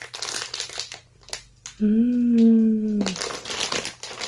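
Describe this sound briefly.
Plastic sweet wrappers and packaging crinkling and rustling as they are handled.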